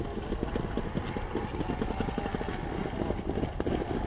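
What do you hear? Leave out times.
A CrossRC XT4 RC crawler's stock 540 brushed motor and geared drivetrain whining under load as it climbs a boulder, with a dense rapid chatter from the gears and tyres working on the rock.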